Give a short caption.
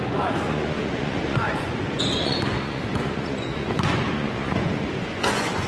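A basketball bouncing repeatedly on a hardwood gym floor during dribbling and layup drills, with voices in the background.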